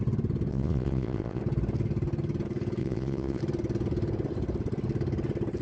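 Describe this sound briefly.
A fishing boat's engine running steadily while the boat is under way, a dense, continuous low drone.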